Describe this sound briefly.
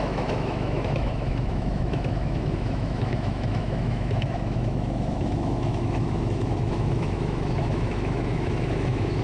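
Miniature railway train running steadily along its track, heard from a passenger car: a continuous low running hum with the wheels and cars rattling on the rails.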